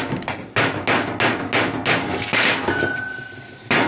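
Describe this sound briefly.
Repeated hammer blows knocking a chilled inner mold out of a fresh aluminium casting.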